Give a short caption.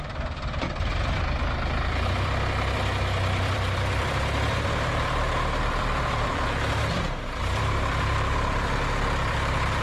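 Sonalika DI 745 tractor's diesel engine running steadily under heavy load as it pulls a mud-filled trolley up a rise, the load enough to lift its front wheels.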